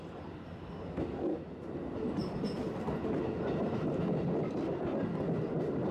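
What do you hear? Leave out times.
Passenger coach wheels clattering over jointed rail and switch points, heard from an open rear observation deck.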